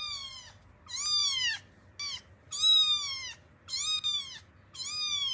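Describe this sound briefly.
Recorded kitten crying played from a phone's speaker.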